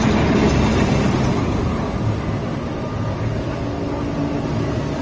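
Expedition Everest roller coaster train rolling down its track out of the mountain with a steady rumble. The rumble fades after about two seconds as the train moves away.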